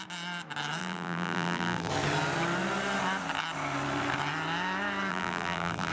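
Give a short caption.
Rally cars driven hard through tight turns on a tarmac course: engines revving up and dropping back over and over as they accelerate and brake, with tyres squealing.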